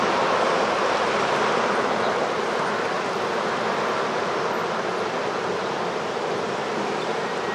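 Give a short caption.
Steady rush of a river in flood, fast turbulent water churning past the embankments and over a weir.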